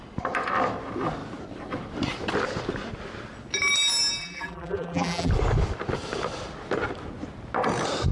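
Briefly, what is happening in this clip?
Metal work noise at steel truck frame rails: hand tools and hardware knocking and clinking against the steel.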